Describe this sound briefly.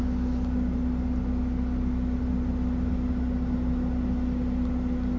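Ship's engine machinery running with a loud, steady drone: a constant low hum with a steady mid-pitched tone over it.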